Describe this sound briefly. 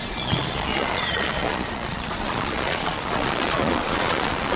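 Outdoor ambience of small songbirds chirping over a steady background hiss.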